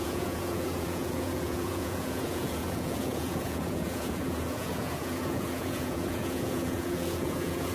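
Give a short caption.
Pontoon boat's motor running steadily at towing speed, a constant low hum mixed with the rush of water from the boat's wake.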